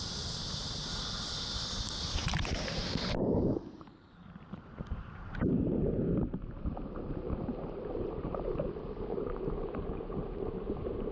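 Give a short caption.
A handheld GoPro dipped into pond water.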